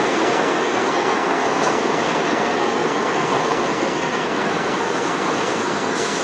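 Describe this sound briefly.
New York City subway trains in a station: a train on a far track clicks and gives short high wheel squeals.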